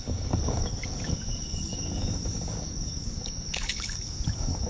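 Water splashing and hand noise as a small rock bass is let go into a creek, with one short sharp splash about four seconds in. A steady high insect drone runs throughout.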